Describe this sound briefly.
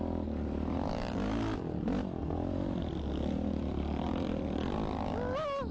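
Yamaha Raptor 700R ATV's single-cylinder engine running under throttle on a sand trail, its revs rising and falling as the rider works the throttle. A quick rev-up and drop comes late on.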